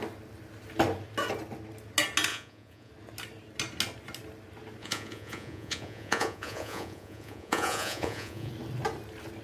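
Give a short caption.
Metal spoon scraping and clanking against an aluminium kadai as chicken pieces in thick sauce are stirred, in uneven strokes, over a faint sizzle from the pan on the heat.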